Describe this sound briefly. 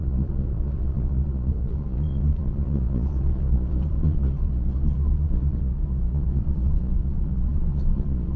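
Steady low rumble of a tram in motion, heard from inside the passenger cabin: wheels running on the rails and the car's running gear.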